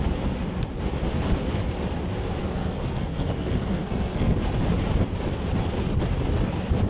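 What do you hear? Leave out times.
Strong wind and heavy rain buffeting an outdoor webcam's microphone: a loud, steady rushing noise with no breaks.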